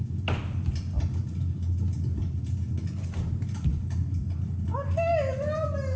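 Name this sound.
child voice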